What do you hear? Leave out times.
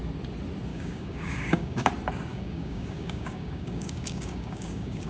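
A Bentgo Kids plastic lunch box handled as it is unlatched and opened.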